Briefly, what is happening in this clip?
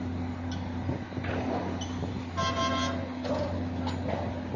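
Concrete transit mixer truck's diesel engine running steadily with a low drone.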